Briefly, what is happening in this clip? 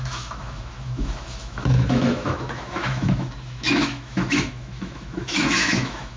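Handling noises from someone cleaning a small room.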